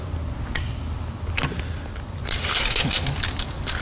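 A series of sharp clicks and light clatters from a steel tape measure being picked up, its blade pulled out and laid along the track bar. Most of the clicks come bunched together about two and a half to three seconds in.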